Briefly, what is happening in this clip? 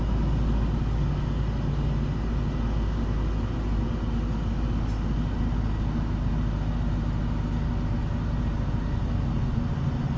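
City bus driving, heard from inside the passenger cabin: a steady rumble of engine and road noise.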